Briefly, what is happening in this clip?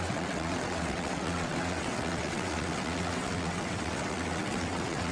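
Combine harvester's diesel engine running steadily with a deep, even drone.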